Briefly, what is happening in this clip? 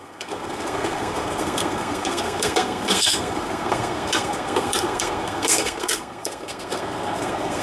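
Scattered clicks and knocks of the plastic and metal parts of an HP LaserJet P1020 Plus printer's casing being pressed and pried with fingers and a screwdriver to release a part from its catches, over a steady low background noise.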